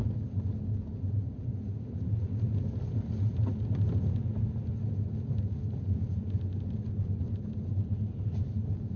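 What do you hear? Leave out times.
Steady low rumble of a vehicle travelling along a road, heard from on board, with a few faint knocks.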